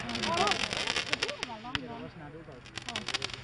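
A red Weco Torpedo firework going up, with a rapid run of crackling clicks in its first second. A single sharp click follows about two seconds in, and scattered crackles come near the end.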